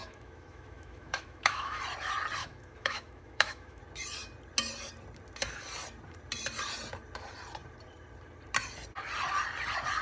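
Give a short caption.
A metal spoon stirring thick, creamy chicken-and-vegetable filling in an enameled cast-iron Dutch oven: wet scraping swishes in three spells, with sharp clicks and knocks of the spoon against the pot's sides and bottom.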